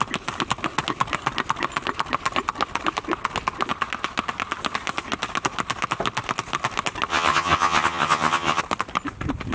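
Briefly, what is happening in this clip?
Rocky Mountain Horse stallion's hooves on pavement in a fast, even four-beat singlefoot gait.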